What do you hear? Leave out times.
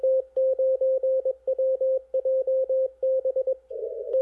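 Morse code on the 80-metre band heard through an Icom IC-746PRO transceiver in CW mode: a steady mid-pitched tone keyed on and off in dots and dashes, over band hiss passed by the narrow CW filter.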